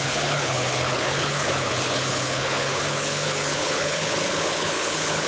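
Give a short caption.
Allis-Chalmers Two-Twenty classic super stock pulling tractor's turbocharged diesel engine running flat out under load while pulling a weight-transfer sled.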